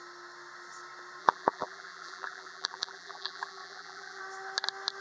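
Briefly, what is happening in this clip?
Airbus A320's IAE V2500 engines heard from inside the cabin while taxiing, a steady whine slowly rising in pitch. Several sharp clicks and knocks stand out.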